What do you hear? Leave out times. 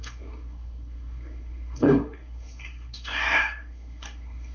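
Eating at a table: chewing and scattered small clicks of chopsticks.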